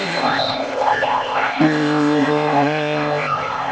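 A horn sounds two long blasts at the same low pitch, each about a second and a half, over voices shouting and cheering after a touchdown.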